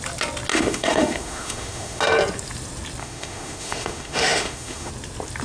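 Aluminium pot lid and basins clanking and scraping as they are handled: a few sharp knocks about half a second in, then longer scraping clatters. A steady low sizzle of cooking runs underneath.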